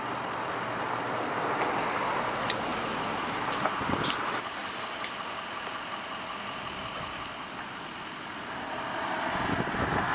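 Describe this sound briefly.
Road traffic: cars and a van driving past on the street.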